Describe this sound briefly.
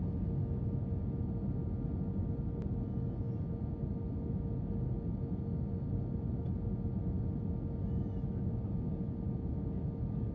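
Cabin noise inside an Airbus A319 in flight: a steady, loud low rumble of engines and airflow, with a constant hum and a few fainter steady whines above it.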